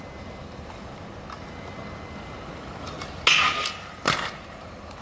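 Freestyle kick scooter striking a metal rail: two sharp clacks about a second apart, the first with a brief ringing metal scrape, then a faint tap.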